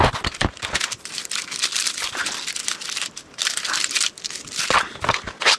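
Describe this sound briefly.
Small cardboard product box being opened and unpacked by hand: cardboard scraping and sliding, crinkling packaging, and irregular small clicks and knocks as the inner tray and plastic parts are handled and set down.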